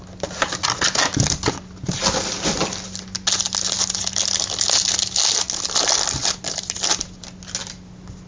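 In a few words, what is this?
plastic wrapper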